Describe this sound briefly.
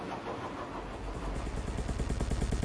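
Freight train passing.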